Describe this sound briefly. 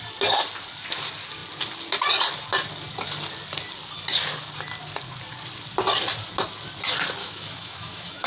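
Chicken frying in a metal pan with a faint sizzle.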